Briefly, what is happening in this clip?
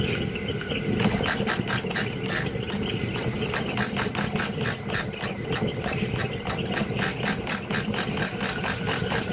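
Miniature live-steam locomotive running light on blocks with its wheels off the rails.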